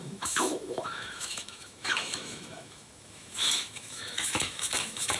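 Playing cards being handled on a cloth playmat: scattered light slides, flicks and taps as cards are laid down and drawn, with a quicker run of taps near the end.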